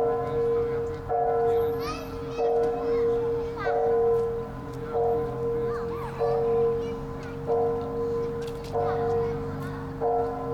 Bielawa, Polen - village bells, voices
Sunday afternoon, Bielawa village bells, pedestrians, children, voices
(Sony PCM D50)